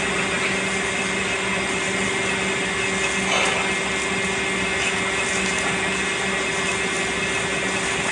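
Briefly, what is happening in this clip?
Induction melting furnace running under load while melting iron scrap.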